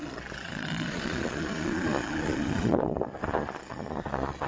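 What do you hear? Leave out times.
Small mini bike engines running and revving up and down as the bikes race over a dirt track, with voices of onlookers.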